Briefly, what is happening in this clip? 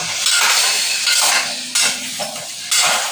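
A utensil stirring and scraping in the pot of a small electric rice cooker.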